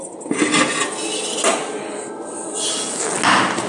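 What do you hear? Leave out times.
Metal cake tin being lifted out of a large metal pot with a cloth and set down: three sharp clanks and knocks.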